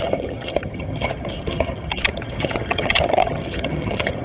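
Child's bicycle rolling over a concrete footpath: a steady low hiss with a few sharp clicks and knocks, the loudest about two and three seconds in.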